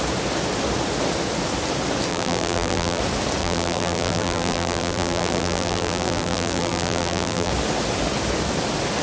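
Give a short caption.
Heavy rain pouring steadily onto a wet street, a dense, even hiss.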